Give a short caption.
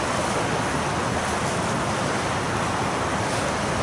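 Steady rush of a flowing river, an even hiss with no breaks.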